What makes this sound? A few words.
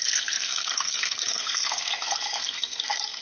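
water pouring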